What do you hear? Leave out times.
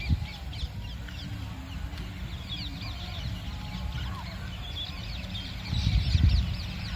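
Many small birds chirping, with short falling high calls in quick succession, over a steady low rumble.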